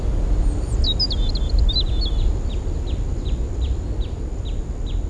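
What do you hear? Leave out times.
Outdoor nature ambience: birds chirping in two short spells over a low rumble.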